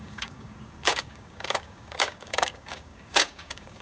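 Sharp plastic clicks and clacks from a toy foam-dart blaster being handled during a magazine reload: three loud clicks about a second apart, with fainter ones in between.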